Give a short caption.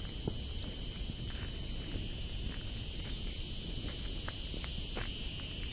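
Steady, high-pitched chorus of insects shrilling.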